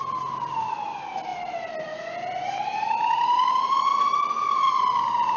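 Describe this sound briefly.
Emergency-vehicle siren in a slow wail.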